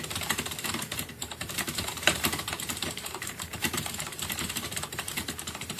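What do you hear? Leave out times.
Fast typing on a CM Storm Quickfire Rapid mechanical keyboard with Cherry MX Blue switches and PBT keycaps, each key fitted with a 1.5 mm rubber O-ring.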